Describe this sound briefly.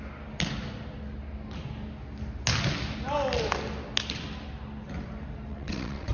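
Indistinct voices in a large hall.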